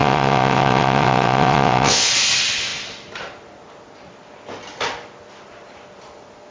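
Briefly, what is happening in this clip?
The pump of a phone-screen lamination machine runs with a steady hum.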